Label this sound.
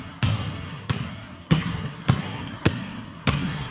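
basketball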